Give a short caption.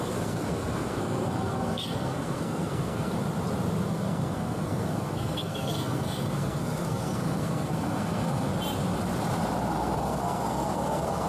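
Steady road traffic and motorcycle engines.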